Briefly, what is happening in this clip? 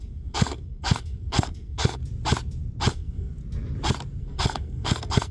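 Airsoft rifle fired in semi-automatic.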